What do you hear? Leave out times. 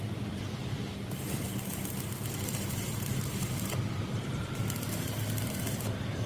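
Metalworking noise in a tank fabrication shop.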